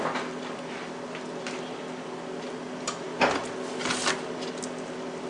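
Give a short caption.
Soft, wet squishing and small handling noises as the skins are pulled off baked sweet potatoes by hand, over a steady low hum.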